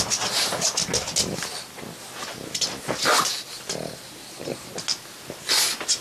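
A pug scratching and digging at a fabric dog bed, with rustling scrapes and a few short peeps. The loudest peep comes about three seconds in.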